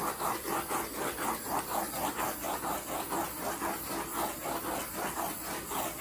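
Handheld torch flame hissing as it is passed over wet acrylic pour paint, with an even pulsing about three times a second.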